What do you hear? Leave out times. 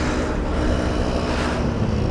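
Honda Beat scooter's small single-cylinder engine running steadily under way, heard from the rider's position over wind and road noise.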